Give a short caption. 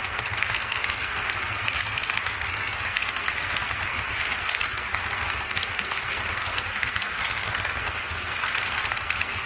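Model freight train's cars rolling past on the layout track: a steady rolling clatter of wheels on rail over a low rumble.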